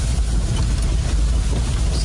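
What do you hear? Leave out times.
Vehicle engine running steadily under load, heard from inside the cab as a constant low drone, with heavy rain and road noise making a steady hiss over it.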